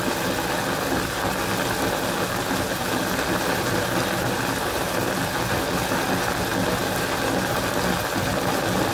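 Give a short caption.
Steady rain, a faint even hiss of falling water.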